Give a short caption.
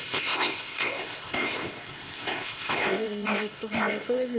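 A metal spatula stirring and scraping red amaranth greens frying in oil in a steel kadai: a steady sizzle broken by repeated quick scrapes against the pan.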